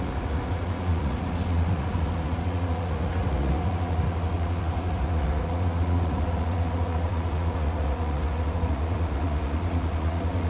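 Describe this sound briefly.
Truck-mounted mobile crane's diesel engine running under load while hoisting a gantry crane girder.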